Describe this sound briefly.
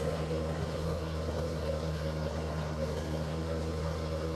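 A Bobcat heavy-equipment diesel engine running steadily.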